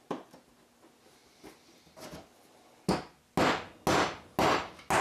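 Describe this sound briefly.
A mallet knocking a laser-cut plywood piece down into its slots: a few light knocks.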